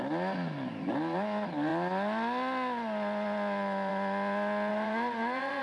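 Honda CBR900RR Fireblade's inline-four engine blipped a few times, then revved up and held at high revs while the rear tyre spins in a burnout, with a short extra rise near the end.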